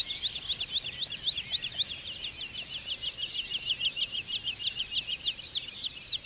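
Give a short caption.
Songbirds singing in three cut-together clips, each a run of fast repeated notes and trills.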